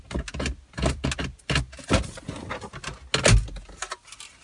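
Plastic clips clicking and the trim rattling as the last retaining clips of the 2014 Ford Escape's upper center-stack dashboard trim release and the panel is lifted off, with a sharp snap about three and a half seconds in.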